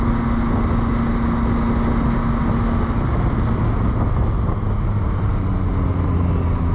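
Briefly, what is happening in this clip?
Motorcycle engine running under a steady rush of wind noise.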